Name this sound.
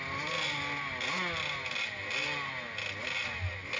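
dirt bike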